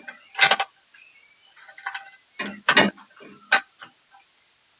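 Sharp metal clicks from a wrench working the bolts of a tractor clutch assembly as they are tightened: three louder ones, about a second in, near three seconds and near four seconds, with fainter clinks between.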